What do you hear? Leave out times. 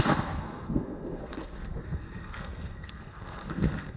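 Water rushing and lapping at the bow of a small boat moving along a narrow channel, with wind buffeting the microphone.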